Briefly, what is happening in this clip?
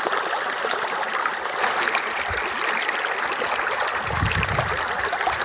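A thin stream of water from a small hose splashing steadily onto plastic toy animals and into a soapy puddle.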